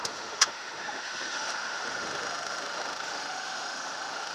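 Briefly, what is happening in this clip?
Onboard sound of a Sodikart RT8 rental kart's engine running at racing speed, its pitch rising on the straights and dropping into the corners, over steady wind and road noise.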